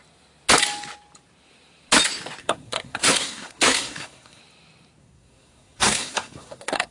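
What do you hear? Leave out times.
A shotgun fired repeatedly at close range, about eight sharp shots at uneven spacing, with smaller clicks and clacks between the shots.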